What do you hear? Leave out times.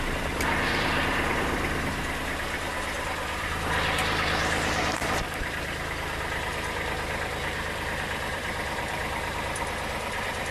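Kubota B2350 compact tractor's three-cylinder diesel engine idling steadily.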